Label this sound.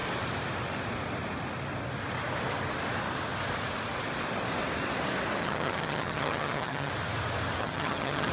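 ocean waves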